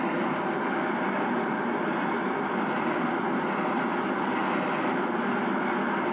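Handheld butane torch burning with a steady hiss as its blue flame heats an aluminium freezer evaporator plate for brazing.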